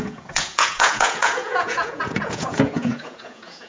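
Hand clapping: about five sharp claps in quick succession, an impatient clap of frustration, as if to hurry someone along.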